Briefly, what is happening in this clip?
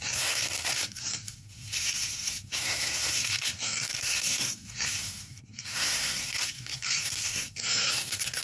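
Dry floral foam crumbled and crushed by hand.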